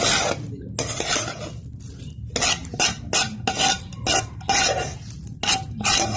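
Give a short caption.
A spatula scraping and knocking fried rice out of a wok into an aluminium pot: a fast, irregular run of scrapes and clanks, some with a short metallic ring.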